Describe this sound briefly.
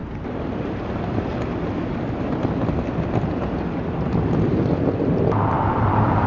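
Outdoor ambient noise, a steady rushing without distinct events, growing gradually louder.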